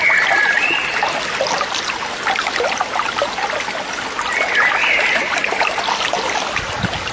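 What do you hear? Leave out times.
Shallow water sloshing and splashing around feet wading through a weedy shallow, a steady patter of small splashes and trickles. A few short chirps sound over it now and then.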